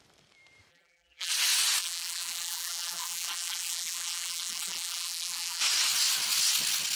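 Compressed-air blow gun hissing as it blows dust out of a tractor cab air filter. The hiss starts after a short quiet, about one and a half seconds in, and then runs on loud.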